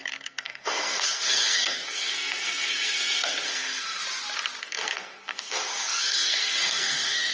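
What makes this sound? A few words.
electric motor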